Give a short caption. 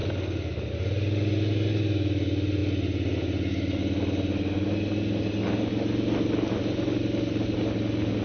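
Large touring motorcycle's engine running at low speed on a rough grass track, pulling steadily with a few light clicks and rattles.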